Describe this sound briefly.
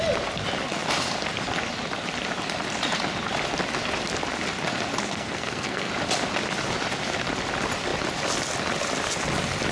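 Footsteps of a large crowd of marathon runners on cobblestones, a steady dense patter of many feet, with indistinct voices mixed in.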